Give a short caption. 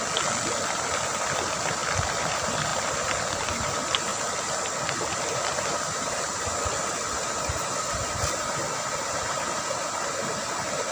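Steady splashing and slurping of a crowd of carp and tilapia feeding at a pond's surface.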